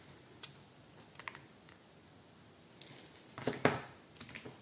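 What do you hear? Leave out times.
Small plastic wax-melt tubs clicking and knocking as they are handled, one set back on the stack and the next picked up: scattered sharp clicks.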